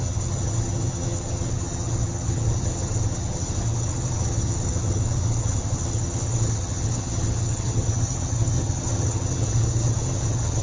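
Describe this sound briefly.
Airbus A350-900 pushback: a loud, steady machine drone from the airliner and its pushback tug, a deep rumble with a high whine above it, unchanging throughout.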